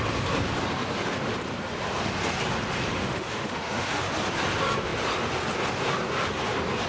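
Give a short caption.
Double-stack container well cars of a freight train rolling past at speed: a steady, loud rumble and rattle of steel wheels on the rails.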